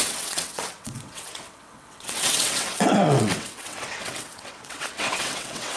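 Thin plastic snack bag crinkling and rustling as it is opened and a cracker is pulled out. About two and a half seconds in there is a short, louder vocal sound that falls in pitch.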